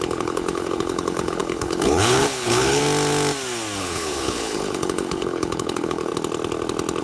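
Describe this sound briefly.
Two-stroke chainsaw engine running while its carburetor is being adjusted, mostly idling steadily.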